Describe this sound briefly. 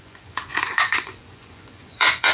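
Small hard-plastic toy hair dryers clicking and knocking as they are handled, in short bursts.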